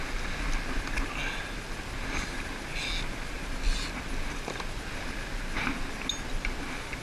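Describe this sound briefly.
A pollock being swung aboard a plastic sit-on-top kayak and handled, giving scattered light knocks, clicks and short rustling splashes over low water and wind noise on the microphone.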